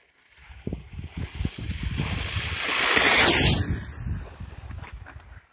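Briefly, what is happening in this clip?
Brushless-motor 1/10 RC truck (Adventurer 9203E with a 2845 5900kv motor) running flat out toward and past on asphalt.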